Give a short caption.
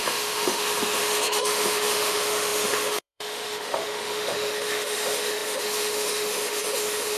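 Dry rice grains frying in melted ghee in a nonstick pan, a steady sizzling hiss with a wooden spatula stirring and scraping the grains against the pan.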